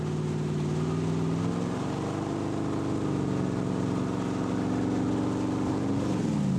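Motorboat engine running under way towing a banana boat. It revs up about one and a half seconds in, holds steady, then eases off near the end, with water and wind noise underneath.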